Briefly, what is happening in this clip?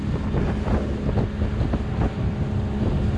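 Outboard engine running at a steady cruising speed as a small boat motors across choppy water, with wind buffeting the microphone and irregular thumps of the hull on the waves.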